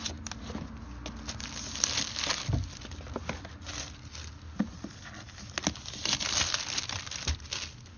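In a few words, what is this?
shrink-wrap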